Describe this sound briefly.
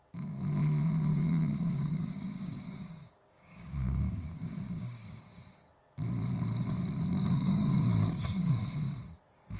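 Calico cat snoring in its sleep.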